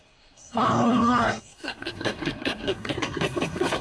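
Warthogs grunting: one loud, low, drawn-out call lasting under a second, then a fast run of short grunts, about five a second.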